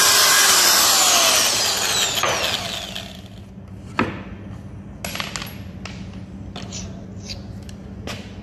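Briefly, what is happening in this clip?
Corded electric drill boring a countersink for a screw head into a laminated wood panel.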